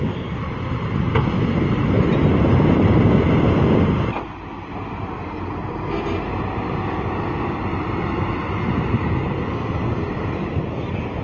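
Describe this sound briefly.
XCMG LW500KN wheel loader's diesel engine running under load as it pushes and scoops soil.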